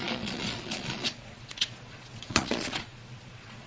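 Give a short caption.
A comb scraped through soft oil and cold wax paint on a panel, making faint, irregular scratchy strokes as it cuts lines into the wet dark layer.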